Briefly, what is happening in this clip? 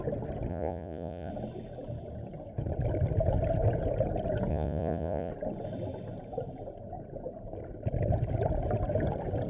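Underwater scuba breathing.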